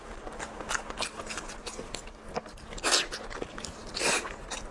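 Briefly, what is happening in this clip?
Close-miked eating of sauce-glazed braised meat: wet biting and chewing with sharp mouth smacks at irregular intervals, some much louder than others.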